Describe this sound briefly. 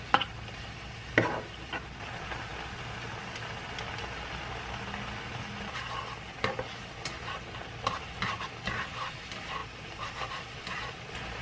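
Soft tofu, egg and bean sprouts sizzling in a nonstick frying pan as they are stirred with a spatula and chopsticks. Scattered sharp clicks and knocks come from the utensils striking the pan.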